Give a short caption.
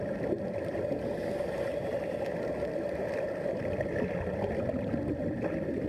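Underwater recording of a steady rush of bubbling air escaping from helmet-diving helmets, with a steady droning hum carried through the water, all muffled.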